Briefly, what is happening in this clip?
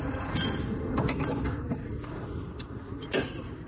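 Scattered metallic clinks and taps of a socket extension and tie rod end being handled at the steering linkage.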